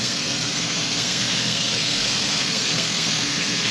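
Sheepshead fillets pan-frying in a skillet, sizzling with a steady, dense hiss.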